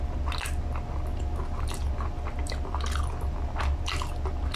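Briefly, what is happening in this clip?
Close-miked chewing and wet lip-smacking while eating chicken in a creamy coconut-milk sauce.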